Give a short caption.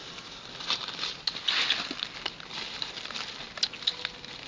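Dry fallen leaves rustling and crunching underfoot, in two spells.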